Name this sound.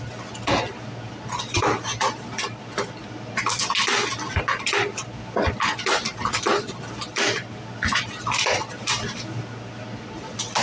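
plastic crinkling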